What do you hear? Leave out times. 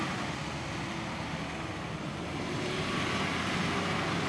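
Several off-road 4x4s driving past one after another on a dirt track: engines running and tyre noise on the loose surface, swelling as each vehicle passes.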